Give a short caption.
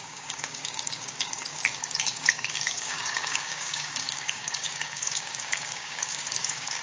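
Cassava pieces frying in hot oil in an aluminium pot: a steady sizzle with many small crackles.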